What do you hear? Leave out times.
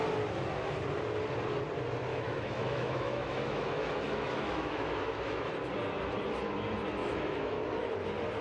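A pack of dirt-track modified stock cars racing, their V8 engines running hard with engine notes rising and falling as the cars pass.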